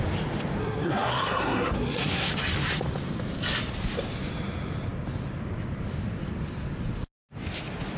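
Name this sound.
zipper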